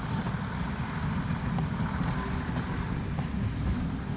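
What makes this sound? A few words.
train whistle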